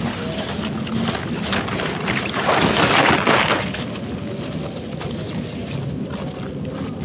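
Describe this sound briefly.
Shallow rice-paddy water sloshing and grass rustling as hands work close to the water.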